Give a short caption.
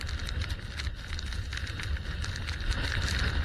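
Blizzard wind buffeting a skier-worn camera's microphone, over the steady hiss of skis running through deep powder snow.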